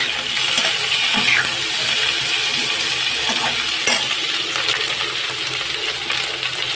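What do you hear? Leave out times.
Boiled potatoes frying in oil in a metal kadhai, sizzling steadily, with a metal spatula scraping and clinking against the pan now and then as they are stirred.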